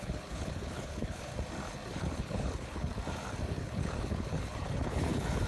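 Several pocketbikes' small two-stroke engines buzzing together on the starting grid, growing louder near the end as the bikes pull away.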